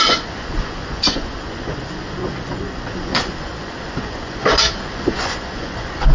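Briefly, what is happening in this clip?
Metal hand tools and parts being handled and set down on stone paving.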